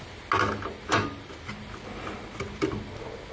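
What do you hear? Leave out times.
An open-end wrench clicking and tapping against the pilot gas tube fitting on a boiler's gas valve as it is set on the nut: a few sharp separate clicks.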